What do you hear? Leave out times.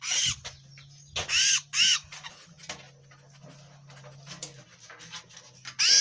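A sanhaço (tanager) held in the hand giving loud, harsh distress calls, each rising and falling in pitch.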